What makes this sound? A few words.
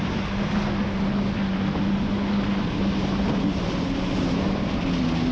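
jet ski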